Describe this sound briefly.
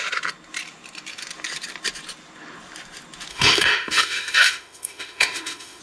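Small clicks and metallic clinks of a steel bolt and washers being handled and fitted through a plywood spacer.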